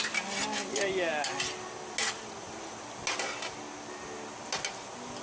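Metal spoon stirring chicken pieces and onions in an aluminium pot, knocking against the pot about eight times at irregular intervals, over a steady sizzle of the food frying in hot grease. A short wavering pitched sound, like a voice, comes about half a second in.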